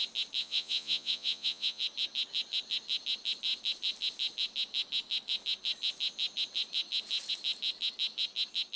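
Male strawberry poison dart frog giving its advertisement call to attract a female: a long, steady series of short, high-pitched chirps, about five to six a second, that stops near the end.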